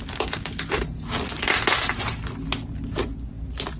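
Hands squishing and pressing a fully mixed, slightly stiff slime of whipped cloud slime and clear slime with Bingsu beads, giving irregular sticky pops and clicks, loudest about two seconds in.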